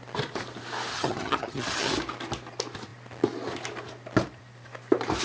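Unboxing handling sounds: paper and plastic packaging rustling, then a few light knocks as items are set down on a wooden table, over a steady low hum.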